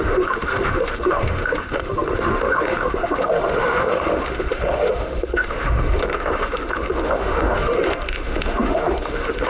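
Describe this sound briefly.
Muffled gurgling and sloshing water heard from a camera held just under the surface.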